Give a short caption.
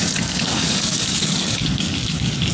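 Chopped vegetables sizzling in a hot metal tray on a wood stove: a steady crackling hiss.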